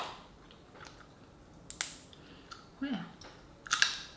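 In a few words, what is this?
crawfish shell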